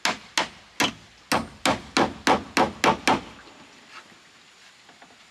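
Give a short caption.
Hammer driving nails into wood. A few single blows come first.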